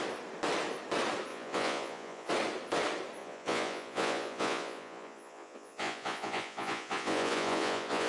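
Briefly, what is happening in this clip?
135-shot consumer firework cake firing shot after shot.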